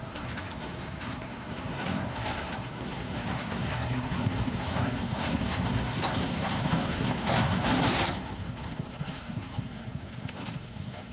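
Small narrow-gauge diesel locomotive's engine running with a knocking beat, growing louder as it approaches. Scattered sharp clicks, and a brief loud noisy burst about seven and a half seconds in, after which it drops back.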